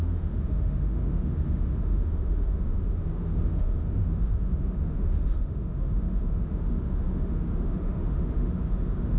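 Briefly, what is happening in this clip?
Steady low rumble of a car driving, with road and engine noise heard from inside the cabin, and a few faint clicks here and there.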